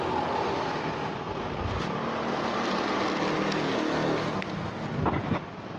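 A motor vehicle engine running close by, a steady low drone over street noise, with a few short knocks near the end.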